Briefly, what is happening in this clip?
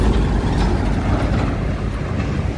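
Highway traffic going by: heavy truck and other vehicle engines with a deep rumble and tyre noise.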